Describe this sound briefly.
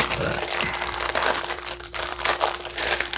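Crinkling of a clear plastic bag as a Funko Soda vinyl figure is pulled out of its can and handled.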